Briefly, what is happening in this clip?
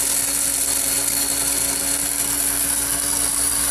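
Hamilton Beach Custom Grind electric blade coffee grinder running at a steady pitch, grinding a load of espresso beans, with a steady motor hum under a bright hiss of beans being chopped.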